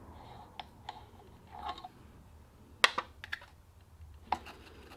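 Scattered light clicks and clinks of metal parts being handled as the left-hand-threaded nut holding the grinding wheel on an automatic chainsaw chain sharpener's head is worked loose. The sharpest click comes about three seconds in.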